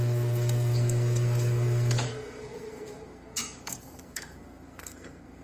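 Lathe running with a steady motor hum during a chamber-reaming pass in a .308 barrel, switched off and stopping abruptly about one and a half seconds in. A few light metallic clicks follow as the reamer is handled.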